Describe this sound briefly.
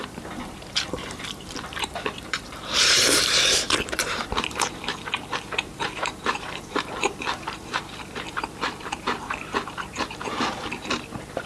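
Close-miked eating sounds: a man chewing and smacking his lips, with small clicks and squelches as his fingers mix rice and curry on a plate.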